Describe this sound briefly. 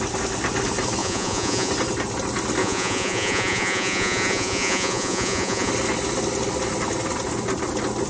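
Electric bench buffer running steadily, its spinning cloth buffing wheel brushing against a dyed, wax-balmed leather holster as the leather is buffed to a shine. It makes a steady motor hum with a hiss over it.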